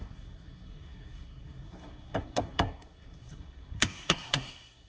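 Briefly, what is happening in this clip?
Steel engine alignment tool knocking and clacking against the stern drive's gimbal bearing and engine coupler as it is pushed and worked back and forth, in runs of rapid knocks over a steady low hum. The tool won't slide into the coupler because the engine is out of alignment, with its front sitting low.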